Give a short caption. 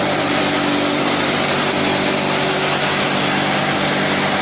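A 22 kW wood chip hammer mill running steadily while crushing wood chips: a constant motor hum with a dense rushing noise from the chips being milled and blown through.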